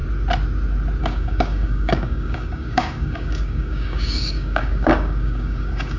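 Light plastic clicks and taps from the back of a plastic toy drawing board being handled and poked with a thin metal pin, with two sharper clicks about three and five seconds in. A steady low hum runs underneath.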